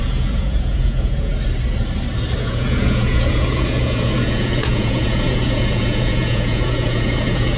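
Steady low rumble of a car's engine and road noise heard from inside the cabin, with a single sharp click a little over four and a half seconds in.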